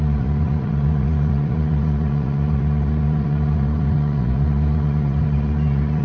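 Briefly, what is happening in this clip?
Engine of a motorized log raft running steadily under way, a constant low drone at an even pitch.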